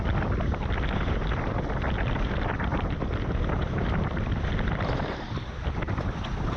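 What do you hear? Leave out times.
Wind buffeting the microphone, with water rushing past the hulls of a Tornado catamaran under sail.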